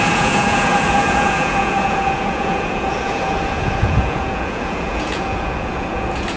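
ČD Cargo class 388 Bombardier Traxx electric locomotive running past and moving away, its steady whine and wheel rumble slowly fading. Two brief sharp high sounds come near the end.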